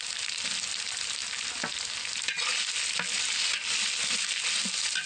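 Onions, green chilies, mint and whole spices sizzling steadily in hot oil in a large metal pot. A ladle stirs the masala and clinks sharply against the pot about six times in the second half.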